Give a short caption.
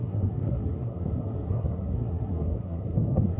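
Wind buffeting a phone's microphone.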